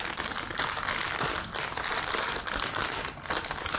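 Clear plastic decorating bag crinkling as hands fold its top back into a cuff: a run of small, irregular crackles.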